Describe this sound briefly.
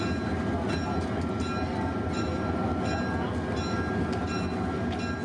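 Diesel-electric locomotive running steadily, with a steady high whine over the engine note.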